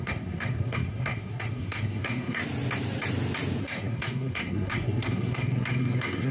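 Small hammer striking a steel punch in quick, even metallic blows, about three to four a second, peening over the rivets on a Yamaha Sniper 150 clutch housing. A steady low hum runs underneath.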